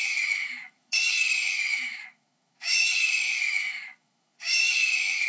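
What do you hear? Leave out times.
Hawk screaming.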